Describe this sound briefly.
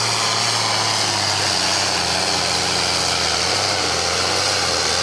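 Ford 9000 tractor's turbocharged six-cylinder diesel under full load pulling a weight-transfer sled, its engine note dropping steadily as the sled bogs it down.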